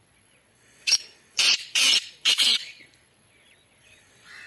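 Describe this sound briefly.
Black francolin calling: two short sharp notes.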